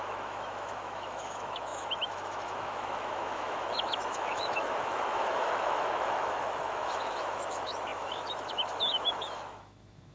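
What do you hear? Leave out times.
A played-back recording of the sounds of the World War I armistice, the moment the guns ceased fire.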